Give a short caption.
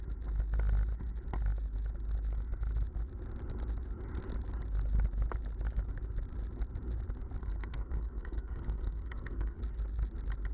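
Bicycle rolling fast over cobblestones, its tyres and frame rumbling and rattling steadily, with many small clicks and knocks from the stones.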